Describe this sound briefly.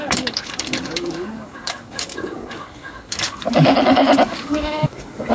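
Goats bleating several times, wavering calls.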